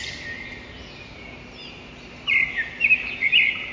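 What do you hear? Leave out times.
Small birds chirping and twittering, in clusters of quick, arching calls that come and go, over a faint steady low hum.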